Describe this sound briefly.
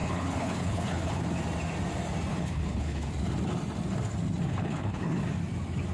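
Angkot minibus engine running steadily while driving, heard from inside the vehicle, with a fainter whine that drifts up and down in pitch as the speed changes.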